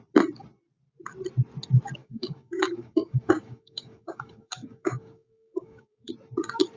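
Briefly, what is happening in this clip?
Close-miked chewing of hard, dry white lumps (white nakumatt).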